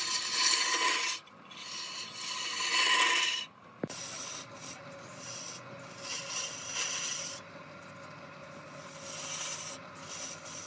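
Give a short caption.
Rag pad pressed by hand against a large log spinning on a wood lathe, sanding the turned surface: a rasping, rubbing hiss that swells and fades, with the lathe running underneath. The sound changes abruptly a few times.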